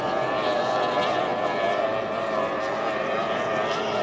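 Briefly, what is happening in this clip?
Several Formula 1 tunnel-hull powerboats racing at full throttle. Their outboard engines make a loud, steady, high-pitched drone of overlapping tones that waver slightly as the boats go round the turn.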